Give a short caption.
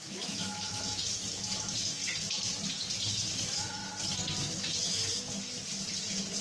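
Tap water running into a stainless steel sink and splashing over dishes as they are washed by hand, a steady rushing that varies as the flow is interrupted.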